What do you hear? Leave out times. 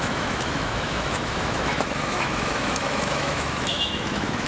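Steady road traffic noise from a city street, a continuous wash of engine rumble and hiss.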